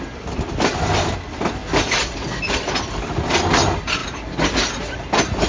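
Moving passenger train, heard from the coach doorway: the wheels rumble steadily on the track, with sharp clacks and clanks coming every half second to a second.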